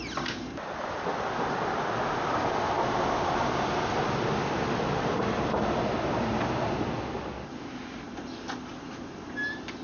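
Outdoor rushing noise of a vehicle passing, which swells over a few seconds and then fades away.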